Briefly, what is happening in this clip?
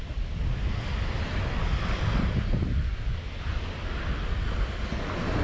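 Small sea waves breaking and washing up a sandy shore.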